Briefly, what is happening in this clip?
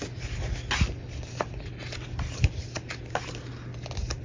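Pages of a printed art book being opened and turned by hand: paper sliding and rustling.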